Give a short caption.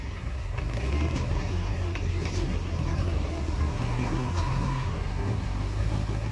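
Eicher 368 tractor's diesel engine running under load as it pulls a trolley heaped with soil.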